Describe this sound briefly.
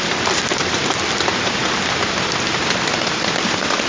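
Wood campfire crackling and popping over a steady hiss.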